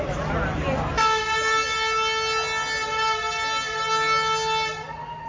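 Semi-truck air horn sounding one long, steady blast of about four seconds, starting just over half a second in, over crowd chatter.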